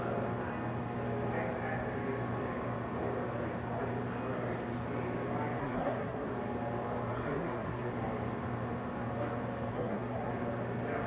Bell Tower from inside Ettinger Hall